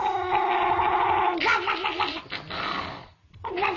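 A dog making long, drawn-out growling vocal calls. One held call lasts about three seconds and wavers in pitch partway through. After a short break, another starts near the end.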